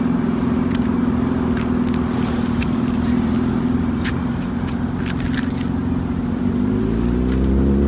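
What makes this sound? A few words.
vehicle engine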